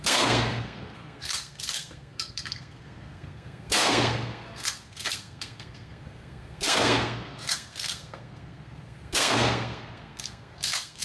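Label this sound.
shotgun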